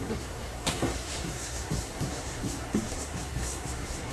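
Dry-erase marker writing on a whiteboard: a quick run of short, faint strokes.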